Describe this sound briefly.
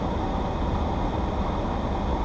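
Steady in-cabin hum of a supercharged Audi S4's V6 idling with the car standing still.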